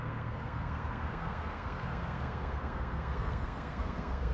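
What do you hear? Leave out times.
City street traffic: cars driving past with a steady hum of engines and tyres, and vehicles swelling louder as they pass close by a few times.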